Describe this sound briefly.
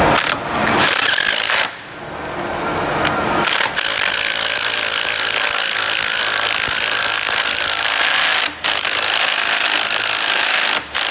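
Makita 18V cordless impact driver with a socket, driving in and tightening the handlebar clamp bolts on a motorcycle.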